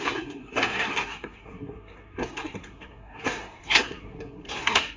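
Cardboard banana boxes being folded and pushed into box-forming jigs: irregular scraping rustles of cardboard and sharp knocks against the frames, about half a dozen in a row, one longer scrape about half a second in.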